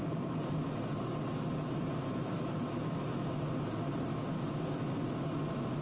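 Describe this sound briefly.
Andrews diesel/kerosene forced-air space heater running, a loud steady fan-and-burner roar.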